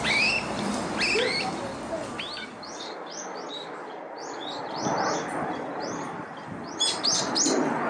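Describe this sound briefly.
Small songbirds chirping and calling over and over, many quick whistled notes, over a steady rush of water.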